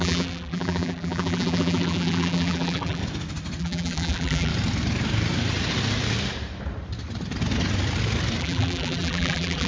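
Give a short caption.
Vintage motorcycle engine running hard as it circles a wooden wall-of-death drum.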